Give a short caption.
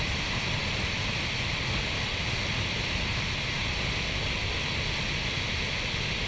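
Steady rush of wind over a hood-mounted camera's microphone, with a low road and tyre rumble, as the car cruises at constant speed. It stays even throughout, with no rise or fall in pitch.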